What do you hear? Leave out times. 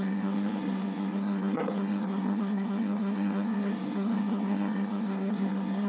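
Steady electrical hum with many overtones, picked up by the recording microphone. About eight short sharp clicks are scattered through it, from a computer mouse.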